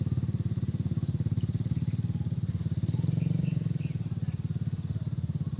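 A small engine running steadily, a low drone with a rapid, even pulse.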